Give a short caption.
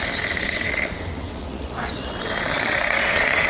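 Frogs calling.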